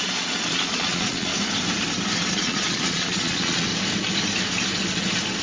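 Oil in a hot frying pan sizzling steadily, an even hiss with a faint low hum underneath.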